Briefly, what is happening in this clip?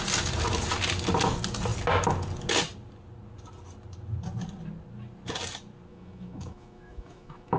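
A sheet of baking parchment being torn off and crinkled as it is handled and laid onto a metal baking tray.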